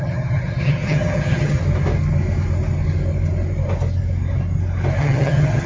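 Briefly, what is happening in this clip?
A truck's diesel engine running in a steady low drone, heard from inside the cab while driving, with a few faint knocks and rattles.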